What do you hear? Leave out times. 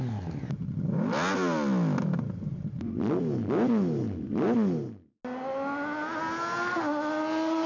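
Motorcycle engines with aftermarket LeoVince slip-on exhausts being blipped at standstill, one bike cut after another: quick repeated revs, each rising and falling sharply in pitch.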